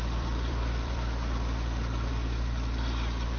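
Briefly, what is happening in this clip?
A boat's engine running steadily, a low, even drone with no change in speed.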